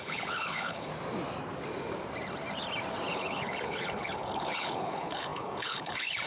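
Fishing reel drag paying out line in irregular squealing runs, louder and quicker near the end: a fish, taken for a shark, running with the bait.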